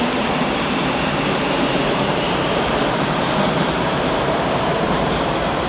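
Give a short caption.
Bombardier T1 subway train pulling out of an underground station, a steady loud rumble of wheels on rail as the cars run past.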